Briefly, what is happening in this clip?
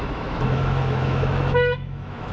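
Eicher Pro 2055 tipper's 3-litre four-cylinder common-rail diesel running on the move, heard from inside the cab with road noise.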